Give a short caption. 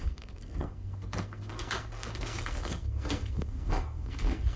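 Footsteps and knocks from handling the phone while walking with it.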